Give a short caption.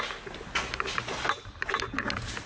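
Handling noise from a handheld camera being swung around: scattered light clicks and knocks.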